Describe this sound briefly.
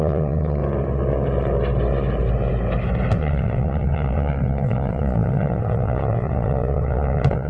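Piston aircraft engine passing by.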